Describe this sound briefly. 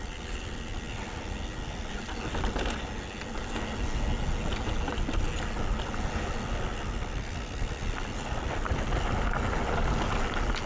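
Santa Cruz Hightower mountain bike riding downhill over rough trail: tyre rumble and wind rush with frequent rattling knocks from the bike, growing louder as speed builds.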